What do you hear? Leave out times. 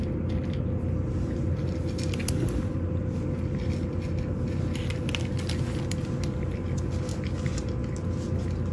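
Cat chewing dry kibble: irregular small crisp crunches over a steady low hum.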